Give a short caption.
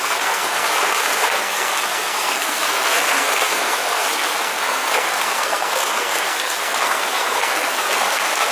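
Rippling water: a steady wash of small splashes, trickles and gurgles.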